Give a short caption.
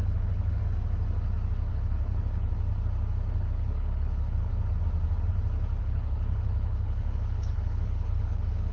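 Truck engine running steadily while driving, heard from inside the cab as a loud low drone.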